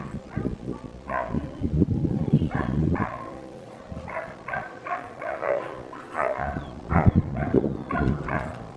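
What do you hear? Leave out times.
Six-week-old Australian Shepherd puppy yipping and whimpering in short, repeated calls.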